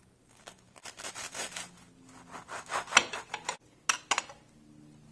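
Knife sawing through toasted bread on a plate, cutting a toast sandwich in half: bursts of short strokes about half a second in, again around two and a half seconds in, and a last few just after four seconds.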